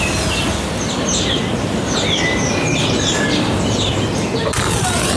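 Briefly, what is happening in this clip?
Birds chirping, many short high-pitched calls over a steady background of outdoor noise.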